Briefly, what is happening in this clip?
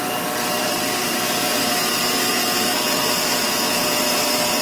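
CNC foam-cutting machine running while its cutting head works through a sheet of foam.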